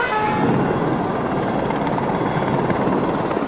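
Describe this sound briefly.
Fire engine's two-tone siren sounding, alternating rapidly between a high and a low note.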